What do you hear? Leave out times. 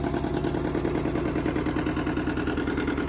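Yanmar YM1300D compact tractor's two-cylinder diesel engine running steadily at a constant speed.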